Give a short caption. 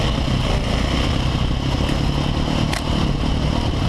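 Off-road dirt bike engine running steadily under way on a dirt trail, heard close up from a camera mounted on the bike.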